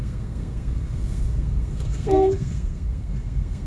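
Steady low rumble of a car heard from inside the cabin, with one short vehicle-horn toot a little over two seconds in.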